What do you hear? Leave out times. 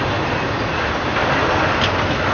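Freight cars of a long, slow freight train rolling past: steel wheels clicking over rail joints, with wheel squeal as the train snakes through the junction.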